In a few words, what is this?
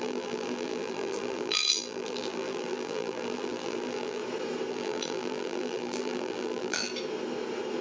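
hammer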